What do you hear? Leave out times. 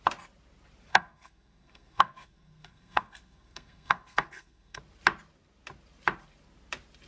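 A kitchen knife slicing through stacked thin egg omelette sheets.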